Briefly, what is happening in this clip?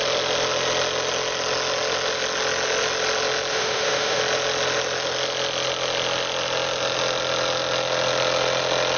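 DM-1 model steam engine running steadily at speed while driving a small dynamo off its flywheel: a continuous hiss with a fast mechanical clatter.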